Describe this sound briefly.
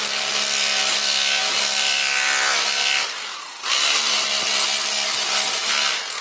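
Bosch hammer drill with a spade bit hammering, chipping ceramic floor tiles off a concrete slab. It runs in long bursts with a handful of short pauses.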